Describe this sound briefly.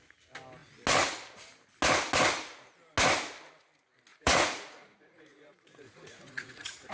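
CZ pistol shot in quick pairs during an IPSC stage: bunches of sharp reports with pauses between them as the shooter moves to new positions.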